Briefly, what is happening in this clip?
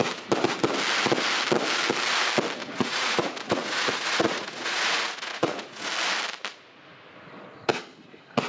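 A 'High Kick' multi-shot consumer firework cake firing: a rapid, dense barrage of shots and crackling bursts, almost without pause.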